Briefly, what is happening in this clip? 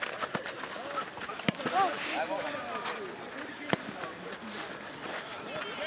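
Distant calls and shouts of children and adults at a youth football match.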